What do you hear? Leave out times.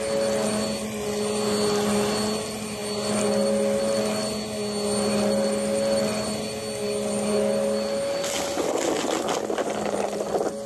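Small white-and-blue upright vacuum cleaner running while pushed back and forth over carpet.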